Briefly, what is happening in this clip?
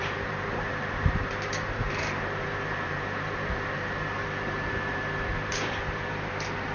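Steady hum of an aquarium pump, with a few faint clicks and light knocks scattered over it.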